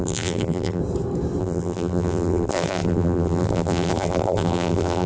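A few light knocks and clunks of kitchen containers being handled on a countertop, the clearest about two and a half seconds in, over a low steady hum.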